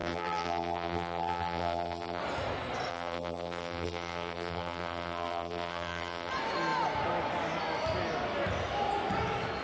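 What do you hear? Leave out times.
Basketball dribbled on a hardwood gym floor during live play, with sneakers squeaking a few times on the court, over steady chatter from players and spectators in the hall.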